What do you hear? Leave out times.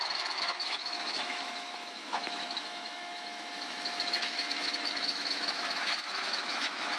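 Rock-crawling buggy's engine running under load as it creeps down a boulder ledge, with a high steady whine and a few sharp knocks as the tyres and chassis come down on the rock.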